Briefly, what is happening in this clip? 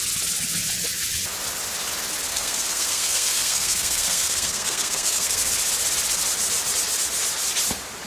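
Hand sanding of dried body stopper on a car's body panels with abrasive paper on a foam contour pad: a steady scratching hiss of paper rubbing over filler.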